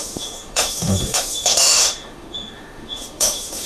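Metal spatula scraping and clinking against a nonstick kadai while stirring dry-roasting fenugreek seeds, in a few short strokes, the longest about two seconds in. The seeds are being roasted until almost blackish.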